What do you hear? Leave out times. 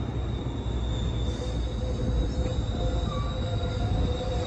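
Metrolink bilevel passenger coaches rolling past at close range: a steady low rumble of wheels on rail, with a thin, steady high squeal from the wheels.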